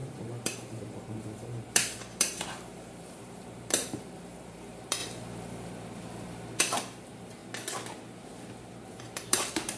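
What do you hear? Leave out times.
Metal spatula and fork clanking against the side of an aluminium cooking pot while tossing noodles.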